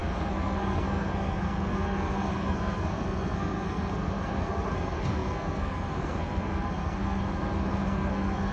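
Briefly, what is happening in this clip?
Flatbed tow truck's engine running steadily while its tilted bed is lowered to level under the load of a minibus. It gives a constant low drone whose upper hum fades and returns a few times.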